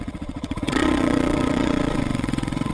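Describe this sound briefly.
Dirt bike engine revving up and down while riding a rough trail, with knocks and clatter from the bumps.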